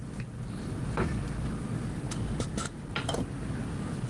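Small tools and hard objects clicking and clinking as they are handled on a soldering workbench: one sharp click about a second in, then a run of lighter clicks, over a steady low hum.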